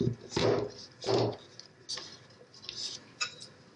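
A metal cord-setting tool pushing the retaining cord into the groove of a wooden screen-printing frame: a few light clicks and knocks of the tool against the frame, two louder ones early, then fainter ticks.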